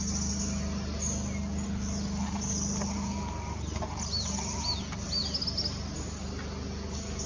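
Birds chirping, with a quick run of short arched chirps about halfway through. Behind them are repeated high buzzing phrases and a steady low hum.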